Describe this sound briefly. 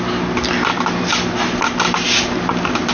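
Metal spoon stirring thick cake batter in a plastic mixing bowl, with irregular clicks and taps of the spoon against the bowl's side. A steady low hum runs underneath.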